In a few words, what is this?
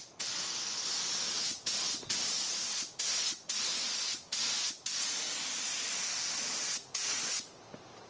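spray gun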